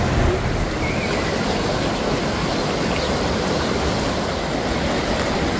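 A flooded river rushing past in a fast current, making a steady, even noise of water.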